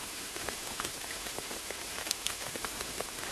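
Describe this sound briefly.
Rain falling and dripping in a forest: an even hiss with many scattered sharp drop ticks.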